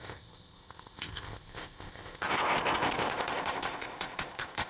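Glock 43X 9mm subcompact pistol fired in a rapid string, several shots a second for about two and a half seconds, starting about halfway in. A single sharp crack comes about a second in.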